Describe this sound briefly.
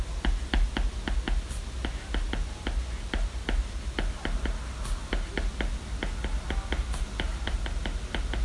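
Stylus tip ticking on an iPad's glass screen during handwriting.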